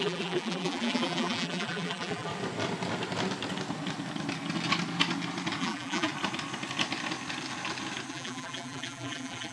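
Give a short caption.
Model G5 0-4-4 tank locomotive running along the layout track hauling coaches.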